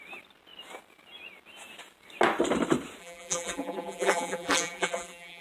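Metal hand tools and small-engine parts clinking and clattering on a wooden workbench as the engine is taken apart, with two sharp knocks about two and four and a half seconds in.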